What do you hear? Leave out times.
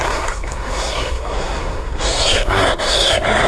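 Close-up eating sounds of a large fried chicken: crunchy bites and chewing.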